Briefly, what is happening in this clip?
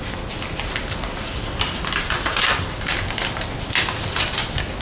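A sheet of origami paper being folded and creased by hand, with irregular sharp crackles and rustling as the paper is bent and the folds are pressed flat.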